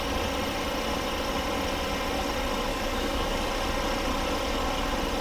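A steady, unbroken mechanical drone with a low rumble, like an engine idling, holding level throughout.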